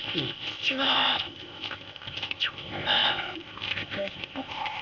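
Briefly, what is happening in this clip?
A herd of goats bleating.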